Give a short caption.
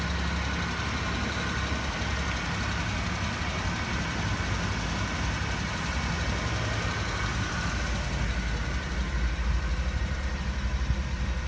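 Suzuki Carry kei truck's engine idling steadily, a continuous low hum.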